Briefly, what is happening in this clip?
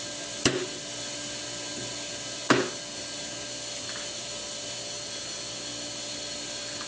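Machete chopping grilled chicken on a wooden stump chopping block.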